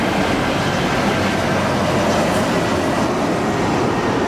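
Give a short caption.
Airbus A320's CFM56 jet engines on final approach.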